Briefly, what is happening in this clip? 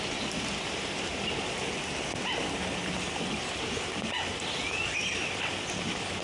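Steady rain falling, with scattered sharp ticks of drops and short high chirps now and then.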